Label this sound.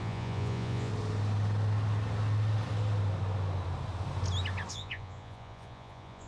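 songbird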